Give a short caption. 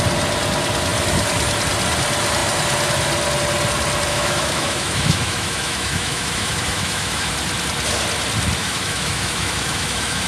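Holden Commodore 3.6-litre V6 engine idling steadily.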